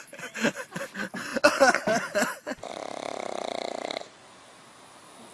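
A loud jumble of sharp knocks and short pitched cries, then a black pug asleep on its back snoring. About two and a half seconds in there is one drawn-out snore lasting over a second, followed by a quieter pause between breaths.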